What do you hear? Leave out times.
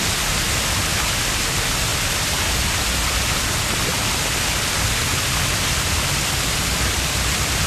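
River water flowing in a shallow stream, a steady even hiss without breaks.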